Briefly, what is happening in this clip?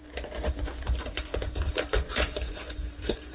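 Cardboard and plastic wrap being torn and crinkled by hand as a Topps Finest football card box and its wrapped mini boxes are opened: a string of sharp, irregular tearing and rustling sounds.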